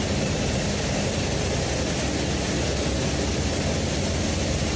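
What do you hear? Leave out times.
Steady, loud running noise of a meltblown nonwoven fabric production line: an even rushing roar of machinery and air blowers, with a low hum and a few faint steady tones underneath.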